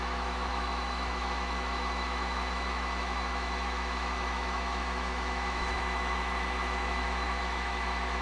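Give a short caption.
Snapmaker 2.0 with its 10W laser module running a calibration job that burns marks on a sheet of paper: a steady fan-like hum.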